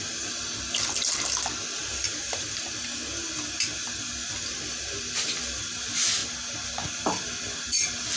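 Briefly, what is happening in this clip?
Silicone spatula stirring thick peach and sugar syrup in a pan on the stove: scattered soft scrapes and taps against the pan, with a few brief wet, splashy bursts.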